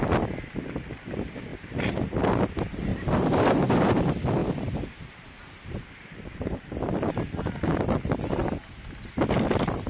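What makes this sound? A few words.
wind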